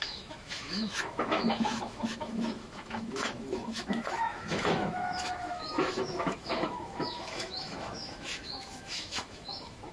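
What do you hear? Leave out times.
A small knife scraping and shaving a wooden mandau (Dayak sword) replica in short, irregular strokes.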